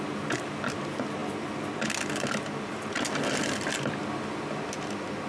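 Hard painting board being turned and slid over a woven mat: a few light clicks, then two short spells of scraping and rustling, over a steady low hum.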